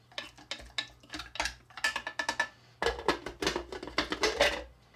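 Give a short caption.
Small electric food processor pulsing tomato and jalapeno salsa in two short bursts.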